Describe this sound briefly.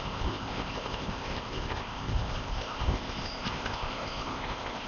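Freight train flatcars rolling past: a steady rumble of wheels on rails, even and unbroken throughout.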